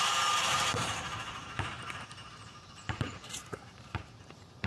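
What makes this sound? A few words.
basketball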